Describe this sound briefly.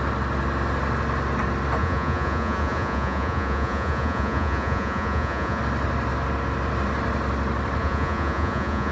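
Straddle carrier's engine running steadily while its hoist lifts a boat clear of the water on slings.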